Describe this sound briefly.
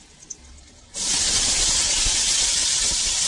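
Raw green banana and potato pieces dropped into hot oil in a kadai.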